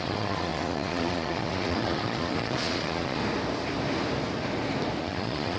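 Steady low rumble of background noise inside a large arena concourse, with no distinct events.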